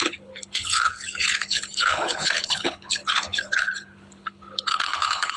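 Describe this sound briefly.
Freezer frost being crunched.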